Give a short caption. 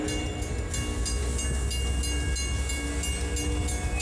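Metra commuter train passing close by.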